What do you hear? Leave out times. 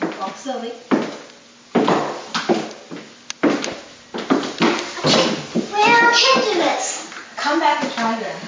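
A girl's voice talking, high-pitched at times, with the clicks of heeled shoes on a hardwood floor.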